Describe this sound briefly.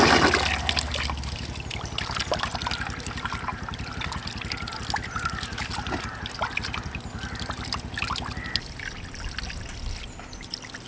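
Water pouring and sloshing as rice is washed by hand in a large aluminium pot, with trickling and dribbling throughout.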